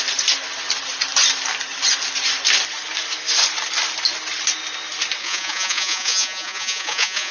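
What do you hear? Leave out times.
Hands handling a nylon tactical backpack and the items being packed into it: irregular fabric rustles with scattered clicks and light knocks.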